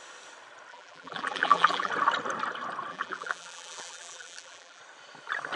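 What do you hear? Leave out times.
Scuba diver breathing through a regulator underwater.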